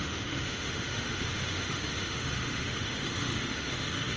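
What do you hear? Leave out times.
Antique motorcycle engines idling and running together, a steady engine sound with rapid firing pulses and no pauses.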